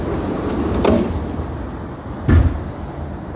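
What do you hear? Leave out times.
Red steel toolbox drawers full of sockets and ratchets being pushed shut.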